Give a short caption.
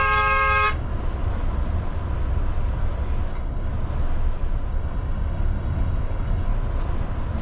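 Steady low rumble of a Higer coach travelling on the road.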